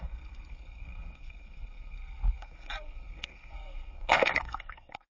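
Seawater sloshing and gurgling around a GoPro camera housing bobbing at the sea surface, over a steady low rumble, with one loud splash about four seconds in.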